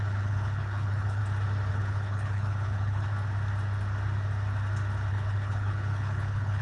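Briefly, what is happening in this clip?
Steady low electrical hum with a fainter hiss over it, unchanging, and a few faint ticks.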